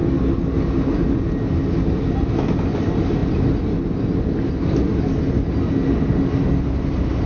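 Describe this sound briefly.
Steady running noise inside an X60 electric commuter train at speed: a low rumble of wheels on rail with a steady hum.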